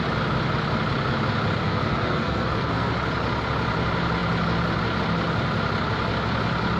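Heavy mobile crane's diesel engine running steadily: a low, even drone with a faint steady whine above it.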